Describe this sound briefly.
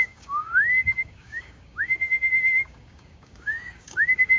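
A person whistling about six rising calls in a row, each sweeping up and holding a high note, one held longer with a flutter. This is a pigeon fancier's call to coax racing pigeons landing at the loft into the trap.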